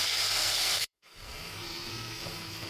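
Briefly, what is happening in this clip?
Onions and ginger-garlic paste sizzling in hot oil and ghee in a stainless-steel pressure cooker, with a spatula stirring and scraping the pan.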